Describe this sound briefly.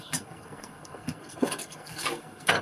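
Rapid light clicks and clinks of metal utensils at the stove while a paratha is worked on a flat griddle.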